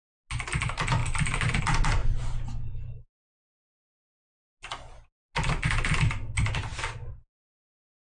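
Typing on a computer keyboard in two runs of quick keystrokes, the first about half a second in and the second starting about four and a half seconds in, with silence between.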